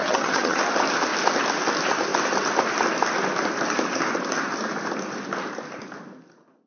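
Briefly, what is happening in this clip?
Crowd applause.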